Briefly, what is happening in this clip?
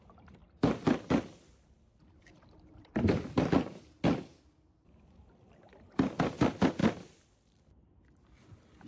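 Glass bottles smashing on a hard tiled floor.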